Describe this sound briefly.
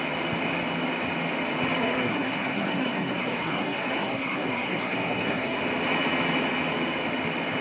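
Steady background noise in a room: a continuous even hiss with a faint low hum, no distinct events.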